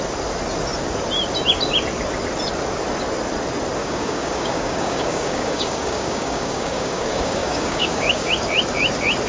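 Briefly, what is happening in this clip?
Outdoor ambience of an open barley field: a steady hiss.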